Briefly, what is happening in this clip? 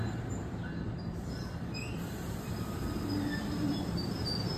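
NJ Transit MultiLevel commuter train pulling into the station.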